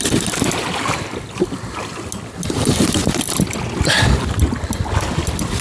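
Fishing reel being cranked with a hooked fish on, its gears and clicker making runs of rapid clicks while the fish is wound up from deep water.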